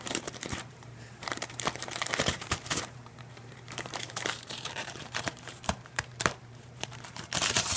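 A German Shepherd tearing into a gift wrapped in paper with paw and nose: wrapping paper crinkling and ripping in irregular bursts, the longest and loudest near the end.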